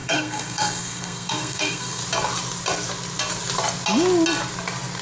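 Metal spoon stirring and scraping around a stainless steel stockpot, clinking against the pot about seven times with a short ring each time, while garlic, onion, ginger and annatto powder sizzle in hot oil.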